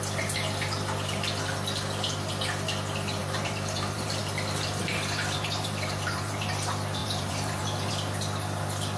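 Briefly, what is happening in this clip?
Aquarium equipment running: a steady low electric hum under continual small drips and bubbling of water in the tank.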